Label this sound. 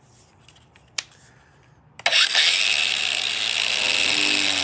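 angle grinder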